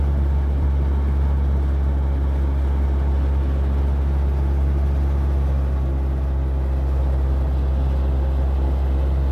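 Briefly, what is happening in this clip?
Wheat threshing machine running steadily under power, a constant deep engine-like drone with a steady hum and several held tones.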